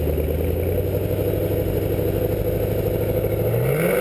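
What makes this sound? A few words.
car engine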